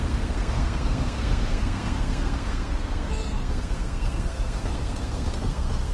Meilan, Haikou, Hainan, China - Rainy bus stop at Haikou City Hospital
Rainy bus stop at Haikou City Hospital on Haidian island. The traffic changes with the rain, more people taking busses and many moped riders having already rushed to get home before the skies opened.
Recorded on Sony PCM-M10 with built-in microphones.